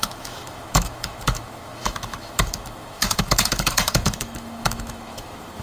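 Typing on a computer keyboard: irregular key clicks, with a quicker run of keystrokes in the middle.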